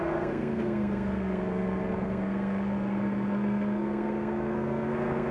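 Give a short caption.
Offroad pickup truck's engine revving hard under load while climbing through snow, its pitch rising and falling.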